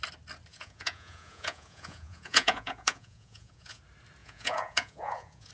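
Hand wrench working a sway bar bushing bracket bolt: scattered, uneven metal clicks and taps, with a few more close together about two and a half seconds in.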